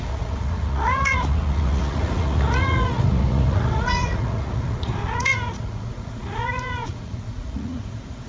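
Domestic cat meowing repeatedly: about seven short meows, roughly one every second and a half, each rising then falling in pitch.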